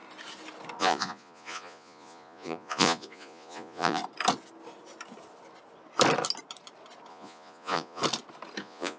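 Plastic air intake duct of a Ford C-Max being worked loose by hand: irregular knocks, clicks and rubbing of plastic parts, loudest a little after five and a half seconds in.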